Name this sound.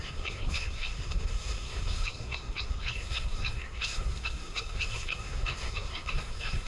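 birds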